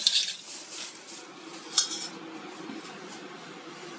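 Light clatter of kitchen dishes and cookware, with one sharp clink about two seconds in.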